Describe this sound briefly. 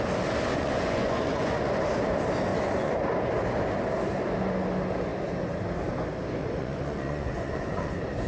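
Taipei Metro C301 train running, heard from inside the passenger car: a steady rumble of steel wheels on rails that eases off gradually.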